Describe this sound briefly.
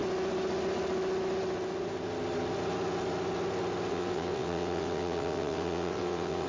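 Ferrari 2020 Formula 1 engine, a 1.6-litre turbocharged hybrid V6, running steadily at a high idle.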